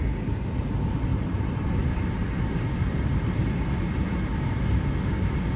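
Cabin noise of an Airbus A380 taxiing: a steady low rumble from the engines and rolling gear, with a faint steady whine above it.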